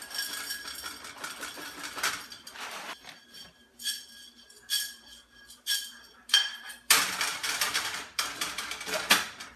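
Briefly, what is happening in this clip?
Kitchen clatter: a string of sharp knocks and clinks from bottles, a frying pan and dishes being handled, with two longer stretches of rustling from a cardboard snack box being handled.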